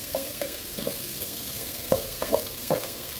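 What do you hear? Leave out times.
Chopped green beans, carrots, bell pepper, onion and egg sizzling in a hot non-stick pan.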